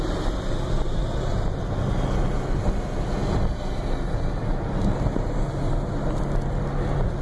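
Engine and road noise from inside the cabin of a moving car: a steady low hum under a rushing noise.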